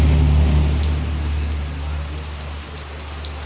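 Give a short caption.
Steady rain falling on plants and ground.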